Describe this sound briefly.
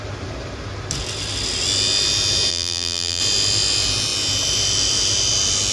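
DENSO 263500-5070 electric motor running with nothing on its shaft, powered from a 12 V battery as a test after repair: a steady high whine.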